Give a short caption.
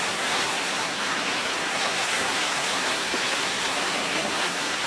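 Steady rushing and splashing of water churning up in a strong boil against the edge of the ice.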